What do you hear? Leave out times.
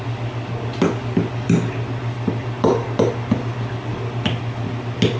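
A metal fork docking an unbaked pie crust.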